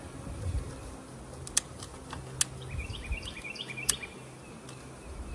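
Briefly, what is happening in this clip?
Honeybees buzzing over an open hive, a steady low hum throughout.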